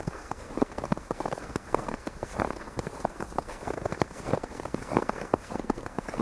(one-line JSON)
{"title": "Isabellaland, Den Haag, Nederland - snowwalk The Hague", "date": "2010-12-17 14:38:00", "latitude": "52.10", "longitude": "4.37", "altitude": "1", "timezone": "Europe/Amsterdam"}